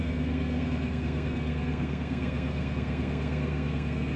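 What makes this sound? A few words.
diesel engine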